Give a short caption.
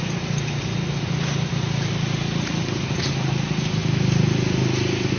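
A motor vehicle's engine runs as a low drone in the background.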